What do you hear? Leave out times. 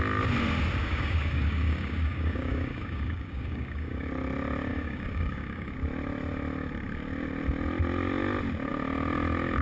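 Suzuki DR-Z400SM's single-cylinder four-stroke engine under hard riding, rising and falling in pitch as it accelerates and backs off, with three main surges of acceleration. A few sharp knocks come through the chassis.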